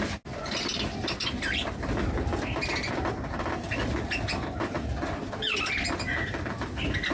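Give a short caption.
A flock of budgerigars feeding from a bowl: a few short, high chirps now and then.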